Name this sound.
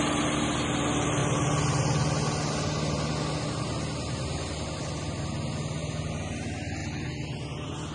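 tractor engine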